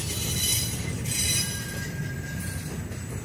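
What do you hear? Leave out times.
Double-stack intermodal freight cars rolling past with steel wheels squealing in several high pitches over a low rumble of the train.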